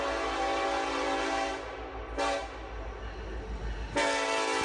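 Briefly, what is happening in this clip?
A Norfolk Southern SD70ACe's Nathan K5LLA five-chime air horn sounds a grade-crossing signal: a long blast, a short one, and a final, loudest long blast.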